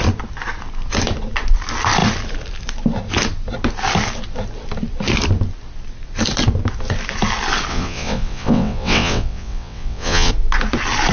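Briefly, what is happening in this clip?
Pink slime with small foam beads being kneaded, stretched and pressed by hand: a dense run of crackles, sticky pops and squelches.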